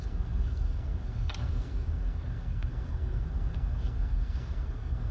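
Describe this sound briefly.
A loud, steady low rumble.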